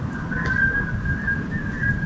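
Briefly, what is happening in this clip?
Night-time countryside chorus.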